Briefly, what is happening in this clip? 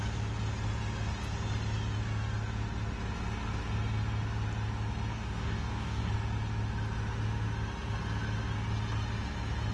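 Pickup truck engine running steadily under a snow recovery pull.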